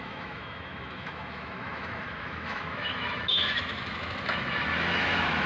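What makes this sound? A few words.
motorcycle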